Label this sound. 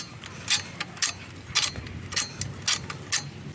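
plough hitch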